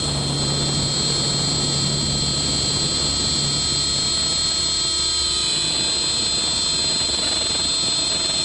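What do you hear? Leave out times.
Electric RC helicopter in flight, heard from its own tail boom: a steady high-pitched whine from the electric motor, drivetrain and tail rotor that wavers in pitch as the rotors are loaded during flips.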